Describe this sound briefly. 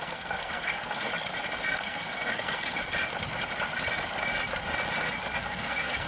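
2-inch scale Allchin live-steam traction engine running steadily, its steam exhaust and moving parts clattering evenly.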